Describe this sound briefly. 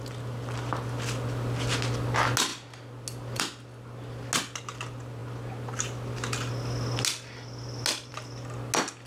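Claw hammer striking the broken Revlon hairdryer's plastic housing and parts against a concrete sidewalk.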